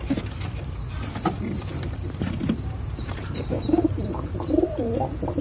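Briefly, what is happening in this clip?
Domestic pigeon giving low coos while feeding its squab beak-to-beak: a run of about a dozen short calls.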